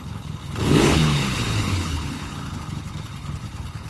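Vintage Triumph motorcycle engine idling, with one quick throttle blip about a second in that rises and then falls back to a steady idle.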